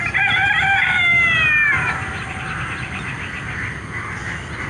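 A rooster crowing once, a wavering call of about two seconds that falls in pitch as it ends.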